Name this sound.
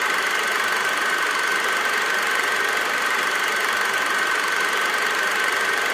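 static noise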